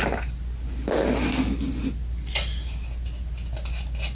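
Screw cap being twisted off a plastic bottle, with one sharp click about a second in, followed by a few faint taps and clicks from handling the bottle.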